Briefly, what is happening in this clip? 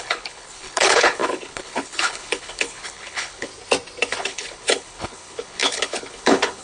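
Handling noise from an opened electric hot plate under repair: scattered clicks, taps and rattles of wire connectors and the metal housing being worked by hand.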